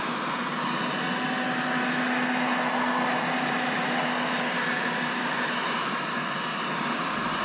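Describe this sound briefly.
Heat gun running steadily: a blowing rush of air over a low motor hum, used to shrink heat-shrink tubing over a spliced extension cord.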